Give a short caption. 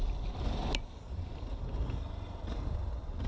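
Motorcycle engine running under throttle during wheelies, its revs rising and falling several times, under heavy wind rumble on the microphone, with a few sharp ticks.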